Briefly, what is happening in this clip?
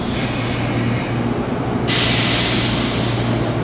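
Standing 201-series electric train with a steady low hum from its equipment, broken by hisses of compressed air.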